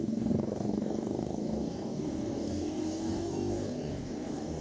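Motorcycle engine running on the road, its pitch dipping slightly and then climbing steadily for a couple of seconds as the bike accelerates, over a steady rush of wind and road noise.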